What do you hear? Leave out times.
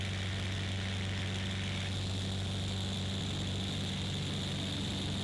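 Single-engine light aircraft's piston engine and propeller, heard from inside the cabin, throttled up to full power for the takeoff roll.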